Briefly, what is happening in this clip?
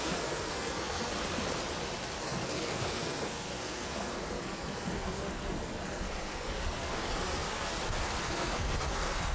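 Small sea waves breaking and washing over a pebble beach.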